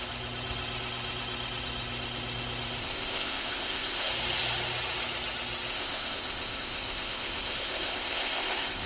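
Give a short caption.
Drill press motor running steadily with the bit grinding into a block, a grating hiss over the motor's hum.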